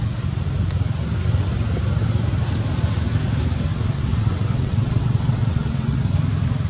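Steady low rumble with an even hiss above it and a few faint ticks or rustles.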